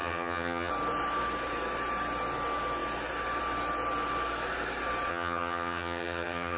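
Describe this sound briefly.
Handheld hair dryer with a comb attachment running steadily on a child's hair: a constant whirring rush of air with a thin, high motor whine.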